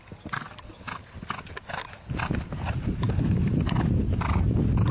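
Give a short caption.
Horse cantering on turf, its hoofbeats thudding in a steady rhythm.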